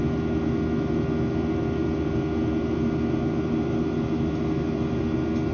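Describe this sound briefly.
Inside the cabin of a Boeing 737-800 in flight: its CFM56-7B turbofan engines and the airflow make a steady, unbroken drone with a constant hum.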